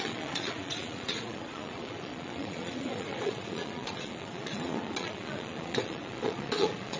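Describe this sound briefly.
Metal spatula scraping and knocking against a wok as fried noodles are stir-fried, over a steady frying sizzle.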